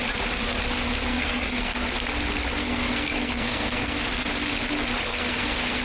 Paris, Square Alban Satragne, the fountain